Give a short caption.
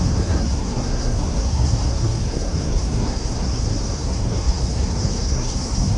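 A steady, high-pitched drone of cicadas in full summer chorus, over a low outdoor rumble, with a few faint short tones scattered through it.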